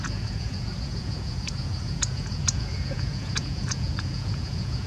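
Baby monkey suckling from a baby bottle's nipple: a scattering of small, sharp sucking clicks, irregularly spaced, over a steady high-pitched drone.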